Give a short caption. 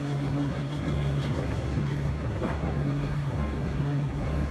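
Multihead weighing and packing machine running.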